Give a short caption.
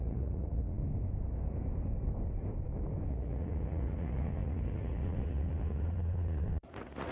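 Small pickup race trucks' engines running on the track, heard under heavy wind buffeting on the microphone.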